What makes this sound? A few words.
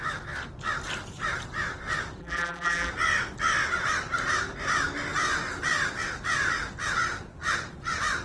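crow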